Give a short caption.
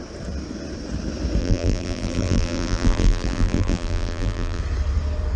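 Vintage Märklin ST 800 HO model train running along metal track, its motor hum and wheel clatter growing steadily louder as it approaches and passes close by.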